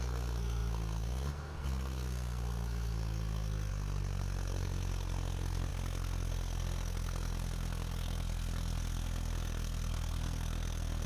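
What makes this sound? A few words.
tractor engine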